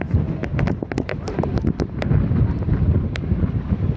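Wind buffeting a phone microphone: a low rumble broken by many irregular crackles.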